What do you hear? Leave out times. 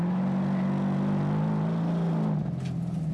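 Car engine revving hard, its note rising and falling again and again.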